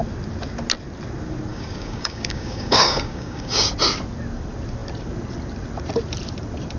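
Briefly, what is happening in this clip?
A person coughing.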